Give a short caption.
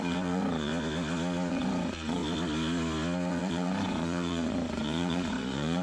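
Husqvarna TC 150 dirt bike engine on the move.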